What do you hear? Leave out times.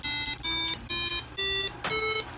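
Seven short, buzzy square-wave beeps from an Arduino's tone() output through a small Snap Circuits speaker, stepping up the scale one note at a time from C to B as the breadboard push-buttons are pressed in turn.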